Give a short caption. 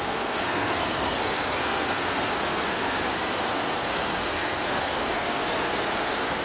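Steady rush of a fast-flowing mountain stream over stones, an even, unbroken hiss.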